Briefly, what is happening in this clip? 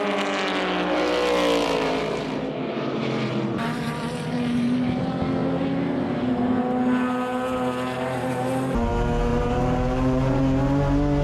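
Several historic sedan race cars' engines at full throttle, pitch climbing and dropping through gear changes as they race past.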